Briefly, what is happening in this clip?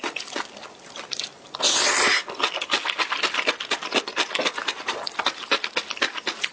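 Close-miked eating sounds of spicy instant ramen noodles.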